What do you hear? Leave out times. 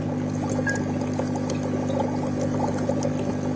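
Water fizzing and bubbling steadily in a glass jar as an HHO electrolyser splits it into hydrogen and oxygen, with a few small pops.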